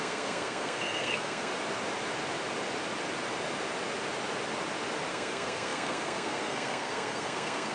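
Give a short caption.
EP07 electric locomotive standing at the platform, its cooling blowers running with a steady, even rush of noise.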